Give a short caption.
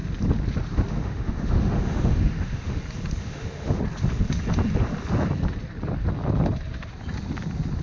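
Mountain bike ridden down a dirt singletrack: a steady rumble of wind buffeting the microphone, broken by frequent irregular knocks and rattles from the bike as it bumps over the trail.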